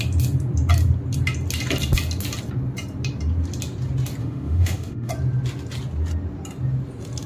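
Scattered light clicks and clinks as whole spices (bay leaf, shahi jeera) are dropped by hand into hot ghee in an aluminium pot and a plastic spice tub is handled, over a low steady hum.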